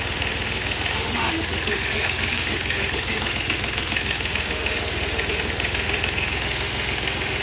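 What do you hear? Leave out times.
Kubota B7001 garden tractor's small diesel engine idling steadily.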